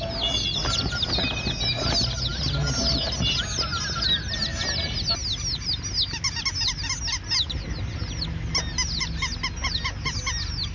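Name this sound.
bird flock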